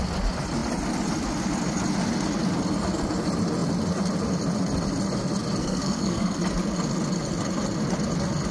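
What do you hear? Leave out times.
Small engine of a railcart running steadily as the cart rolls along the rails.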